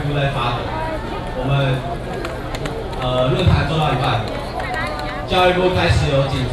Xuzhou Rd., Zhongzheng Dist. - High school student protests
Protest, High school student protests
Zhongzheng District, Taipei City, Taiwan, 5 July 2015, 15:55